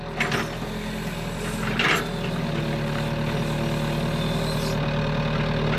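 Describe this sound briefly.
SK03 excavator's diesel engine running steadily under working load, heard from the operator's cab, with sharp clanks from the bucket and boom joints as it digs and dumps mud.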